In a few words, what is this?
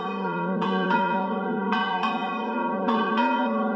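church bell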